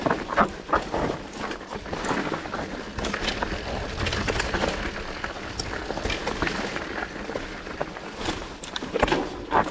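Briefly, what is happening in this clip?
Enduro mountain bike descending a rough trail at speed: wind rumbling on the camera microphone, with tyres on stones and the bike rattling and knocking over rough ground.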